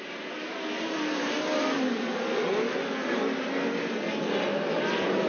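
Several open-wheel dirt-track race cars running together, their engines revving up and down as they lap. The sound grows louder from about half a second in.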